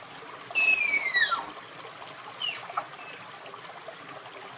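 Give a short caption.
Tapir giving a series of high-pitched, whistle-like calls, each sliding down in pitch. They come singly or in quick clusters.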